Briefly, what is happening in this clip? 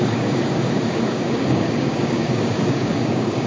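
Steady low rumble of road and engine noise inside a car moving at highway speed.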